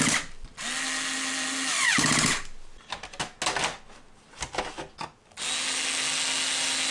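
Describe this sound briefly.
Cordless drill-driver running in about five short runs of a steady whine, driving the screws that fix a hard-disk bay back into a desktop PC case. Three short, louder, harsher bursts stand out among the runs.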